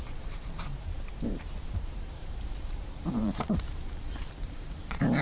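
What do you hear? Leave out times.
Puppies giving a few short yips.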